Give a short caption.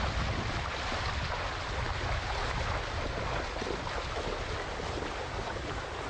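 Steady wind buffeting the microphone, with a low rumble and the wash of water.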